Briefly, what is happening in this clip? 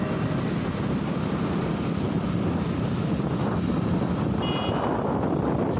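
Motorcycle riding along a paved road, heard from the bike, with wind rushing over the microphone in a steady roar.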